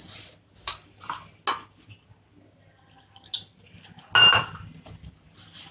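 A hand works wheat flour and water in a stainless steel bowl, making short rubbing and scraping strokes against the steel. A sharp metallic clink of the bowl rings out a little over four seconds in. This is the stage of mixing the flour with water before it comes together as dough.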